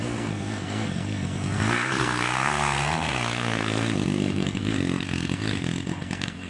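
Dirt bike engine revving as the motorcycle rides past close by on a dirt track, its note rising and falling with the throttle. It is loudest as it passes one and a half to three and a half seconds in, then fades as the bike rides away.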